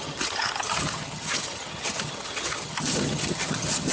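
Footsteps on grass and dry earth: irregular soft steps with a few sharper clicks.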